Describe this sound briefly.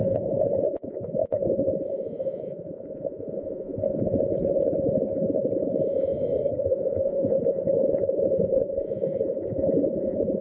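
Muffled underwater rumble through a camera's waterproof housing.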